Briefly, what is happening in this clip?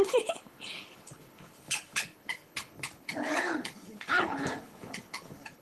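Puppies play-fighting: short high yips and small growls.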